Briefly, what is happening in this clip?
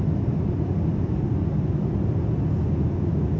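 Steady, loud, low-pitched cabin noise inside a Boeing 787 Dreamliner, the sound of its two GEnx-1B engines and the airflow as heard from a rear window seat.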